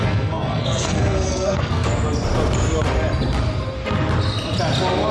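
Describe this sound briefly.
A basketball being dribbled on a hardwood gym floor, repeated bounces, with voices talking in the background.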